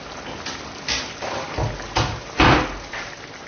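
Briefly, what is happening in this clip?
Coconut-milk sauce simmering in a skillet: a faint, steady bubbling.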